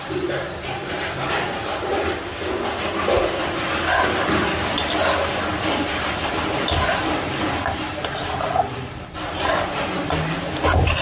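Metal spatula stirring and scraping thick chana masala around a metal kadai, with a few sharp clinks of the spatula against the pan, most of them near the end.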